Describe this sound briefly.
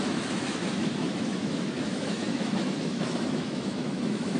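A mixed freight train's cars rolling past close by: a steady rumble of steel wheels on rail, with scattered clicks and clanks.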